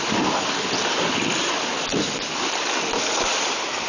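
Rustling and crunching of brush and moss as someone walks through boggy, fallen-timber forest, with wind on the microphone and a few sharp knocks.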